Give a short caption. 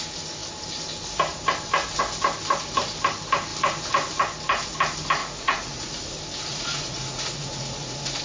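Knife chopping spring onions on a plastic cutting board.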